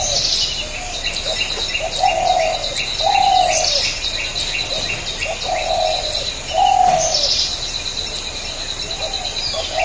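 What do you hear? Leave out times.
Birds calling.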